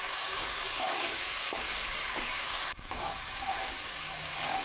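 Onion paste frying in hot oil in a non-stick pan, with a steady sizzle as a wooden spatula stirs it. A sharp click comes about three seconds in, and the sizzle is briefly louder after it.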